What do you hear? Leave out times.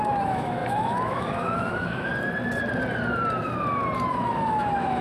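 A siren wailing in slow sweeps.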